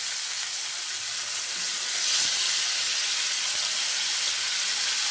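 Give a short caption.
Small amudi fish dropped into hot mustard oil in a frying pan.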